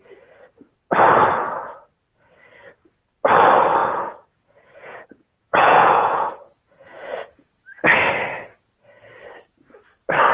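A woman breathing hard with effort through her mouth on each repetition of an exercise: five forceful exhales about two seconds apart, each sharp at the start and trailing off, with fainter inhales between.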